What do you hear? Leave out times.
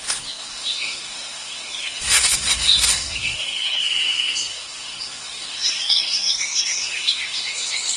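Outdoor backyard ambience with small birds chirping and trilling throughout.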